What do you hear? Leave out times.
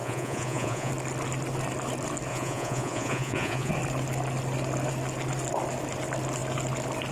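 Chicken pochero simmering and sizzling in a metal pan over a steady low hum.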